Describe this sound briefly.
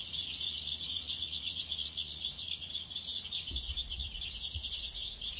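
Insect chorus.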